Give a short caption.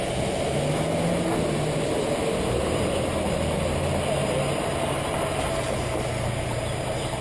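Car engine and road noise at low speed.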